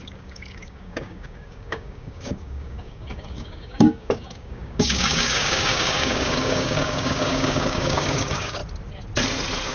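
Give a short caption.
A few sharp knocks as metal pots are handled in a steel sink.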